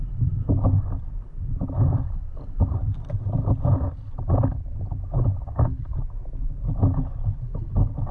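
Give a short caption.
Small choppy waves sloshing and slapping against a stand-up paddleboard in many short, irregular splashes, with wind rumbling on the microphone.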